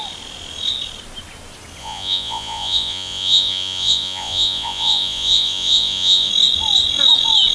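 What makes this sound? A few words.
cicada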